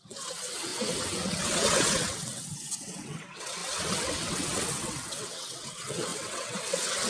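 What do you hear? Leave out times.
Small sea waves washing and lapping.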